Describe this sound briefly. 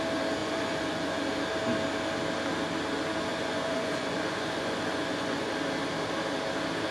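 A machine running steadily in the workshop.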